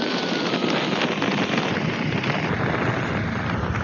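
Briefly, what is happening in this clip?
Steady rush of wind on the microphone and engine and road noise from a moving vehicle on a road.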